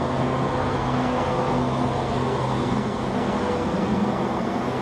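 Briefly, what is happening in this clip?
Colas Rail diesel locomotive passing close at speed.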